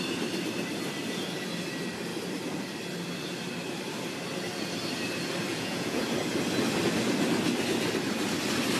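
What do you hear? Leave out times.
Freight train of double-stack container cars rolling past close by, with the steady rumble and clickety-clack of steel wheels on rail and thin high wheel squeals.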